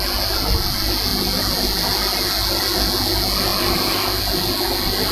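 Steady hiss with a low hum underneath: the background noise of the recording setup, with no speech.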